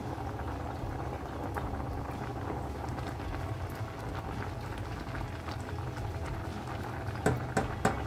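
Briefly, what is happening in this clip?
Rice boiling hard in a stainless steel pot of water, with a steady bubbling.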